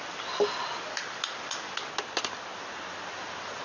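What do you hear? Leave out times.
Camp cooking sounds.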